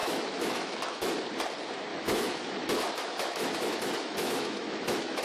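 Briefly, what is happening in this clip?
Firecrackers going off nonstop in a loud, dense crackle of rapid bangs with no break.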